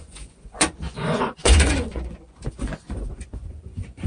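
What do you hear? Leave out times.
Close-up sounds of a labradoodle being petted.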